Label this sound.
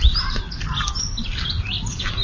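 birds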